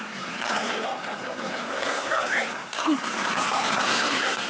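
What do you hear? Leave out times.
Ice hockey play on an outdoor rink: skate blades scraping across the ice, with frequent sharp clacks of sticks on the puck and boards, and indistinct players' voices.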